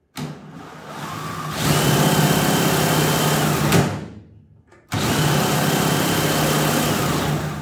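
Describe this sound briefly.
Handling clicks and short rattles against an aluminium boat hull.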